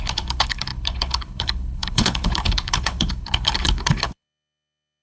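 Rapid, irregular clicking of keys being typed on a keyboard, running for about four seconds and then cutting off abruptly.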